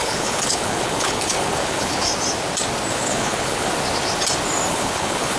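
Small birds chirping in short, quick high series with an occasional brief whistle, over quiet outdoor background. A few sharp clicks stand out; the loudest comes about two and a half seconds in.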